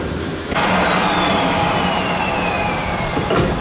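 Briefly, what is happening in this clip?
Ffestiniog Railway No. 10 double Fairlie steam locomotive standing with steam escaping near its cylinders and wheels: a steady background hiss with a few light clicks and knocks.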